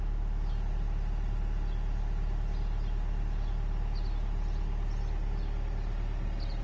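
Volkswagen Crafter's 2.0 TDI four-cylinder diesel engine idling steadily, heard from inside the cab.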